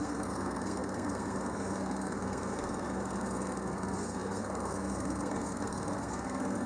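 Detroit Diesel 6V53 two-stroke V6 diesel engine running steadily.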